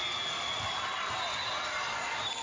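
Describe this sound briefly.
Echoing din of a crowded indoor sports hall during volleyball play: many voices, shouts and cheers from players and spectators, mixed with the thuds of balls being hit and bounced on the wooden floor.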